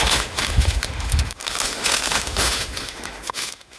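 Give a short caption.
Plastic crinkling and rustling as a printed snack packet is opened and its snack mix is poured into a clear plastic bag of puffed rice and stirred in by hand.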